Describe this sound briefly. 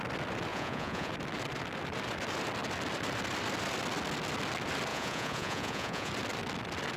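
Wind rushing over the microphone of a moving vehicle, most likely a motorbike.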